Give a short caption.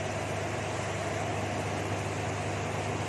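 A steady, unchanging low hum with a faint higher tone above it.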